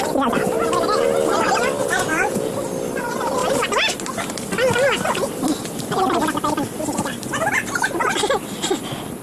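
Indistinct voices of people on the trail: short calls and drawn-out, wavering vocal sounds with no clear words.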